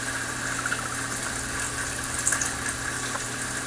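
Steady background noise: an even hiss with a constant low hum, unchanged throughout, with a couple of faint ticks.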